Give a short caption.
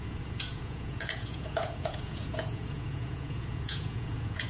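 Scattered light clicks and taps of a spoon and salt against a stainless-steel bowl while half a teaspoon of salt is added, over a steady low background hum.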